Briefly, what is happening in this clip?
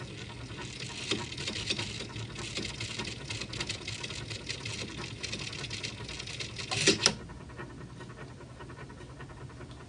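Mostly quiet room tone with a faint hiss and a few scattered short clicks and knocks.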